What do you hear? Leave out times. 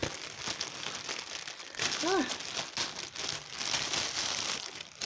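A clear plastic treat bag crinkling and crackling continuously as it is handled and worked open from under its cardstock topper.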